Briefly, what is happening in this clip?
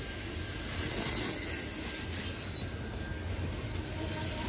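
Double-stack intermodal container cars of a CN freight train rolling past: a steady low rumble of steel wheels on rail, with thin high-pitched wheel squeals coming and going over it.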